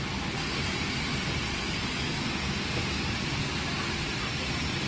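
Steady rushing rumble of an airliner's cabin air-conditioning, heard from the aisle during boarding with the engines not yet in flight.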